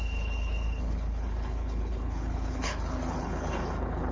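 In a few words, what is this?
truck engine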